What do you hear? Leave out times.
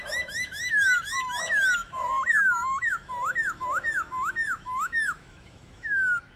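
Black-throated laughingthrush singing.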